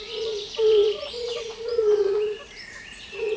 CHKO Dunajské luhy - Bombina bombina
Enchanting calls of Bombina bombina at dusk. Thanks to Námer family and Andrej Chudý.
Recorded with Sony PCM-D100